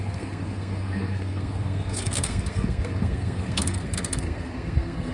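Small fishing boat's motor running with a steady low hum, under wind and water noise. A few short sharp clicks come about two seconds in and again around three and a half seconds in.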